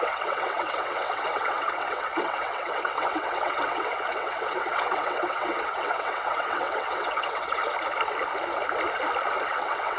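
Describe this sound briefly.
Shallow river flowing over stones, a steady rushing of water.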